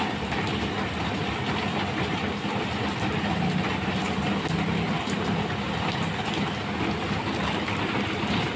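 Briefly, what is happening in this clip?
Steady rain, an even hiss with faint scattered ticks.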